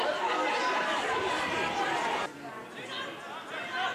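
Overlapping chatter of several voices, no single clear speaker, from the spectators and players around the pitch. It cuts off sharply about two and a half seconds in, leaving quieter talk.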